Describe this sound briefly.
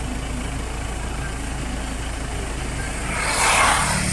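A flock of domestic ducks quacking now and then over a steady low engine hum.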